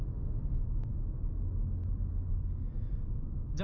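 Steady low rumble of road and engine noise inside a Maruti Suzuki Brezza's cabin while it cruises at highway speed.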